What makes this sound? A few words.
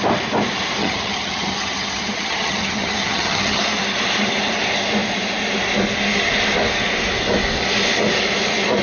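steam locomotive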